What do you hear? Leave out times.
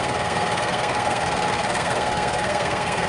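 Home movie film projector running steadily: an even mechanical whir with a held tone and a fast, regular chatter from the film mechanism.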